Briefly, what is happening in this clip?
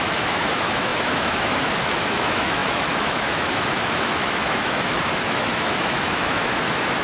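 Rushing water of a cascading mountain stream, a steady, even rush.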